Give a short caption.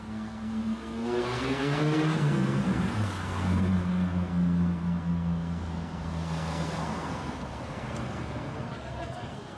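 A motor vehicle's engine revving up.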